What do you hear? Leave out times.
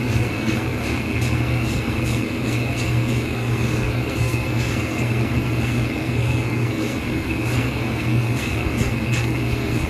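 Fine Accoutrements World's Finest Razor, a double-edge safety razor, scraping through lathered stubble on the neck in short strokes.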